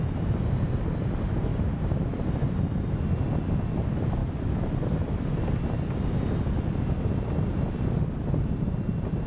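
Rushing airflow buffeting the microphone of a camera mounted on a hang glider's wing in flight: a loud, steady rumble of wind noise.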